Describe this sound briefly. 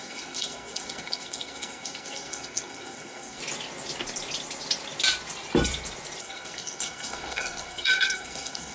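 Scattered drips and small clicks from a stainless steel bowl of cut raw crab.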